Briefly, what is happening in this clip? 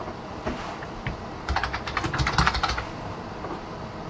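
Typing on a computer keyboard in three short bursts of keystrokes.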